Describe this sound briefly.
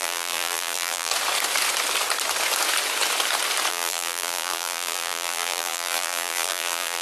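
A steady hiss of noise dense with fine ticks and crackles, like rain pattering on a surface, holding even throughout.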